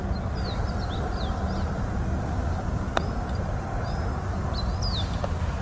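Small birds chirping repeatedly in short, high, down-slurred notes over a steady low rumble. About two and a half seconds in, a single sharp click of a putter striking a golf ball.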